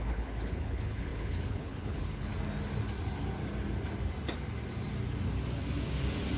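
Steady low rumble of street traffic, with a single sharp click about four and a half seconds in.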